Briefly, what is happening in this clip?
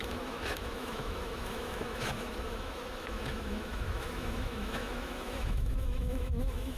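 Honey bees buzzing steadily from an open, crowded hive, with scattered clicks and scrapes of a metal hive tool against wood and wax.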